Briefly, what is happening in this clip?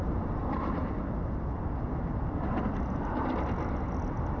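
Steady low rumble of road traffic crossing a bridge overhead, with a few short knocks spread through it.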